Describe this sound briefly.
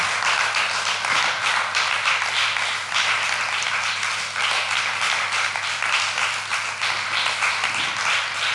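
Audience applauding, a dense patter of clapping that slowly thins out.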